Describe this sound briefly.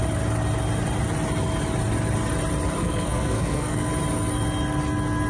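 Aircraft engine running steadily: a low drone with several steady whining tones above it.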